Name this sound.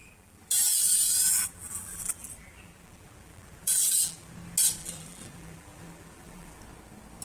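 spoon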